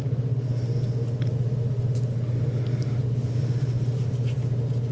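Steady low hum, with a few faint soft taps of a paintbrush dabbing acrylic paint onto a stretched canvas.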